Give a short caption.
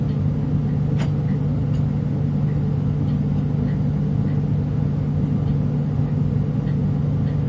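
Lampworking torch flame burning steadily: an unbroken low rumble with a constant hum.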